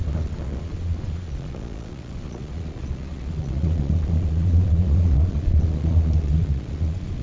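Thunder rolling over steady rain: a deep rumble that swells from about halfway through and is loudest around two-thirds in.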